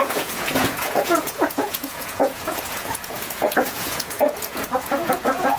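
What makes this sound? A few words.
chicken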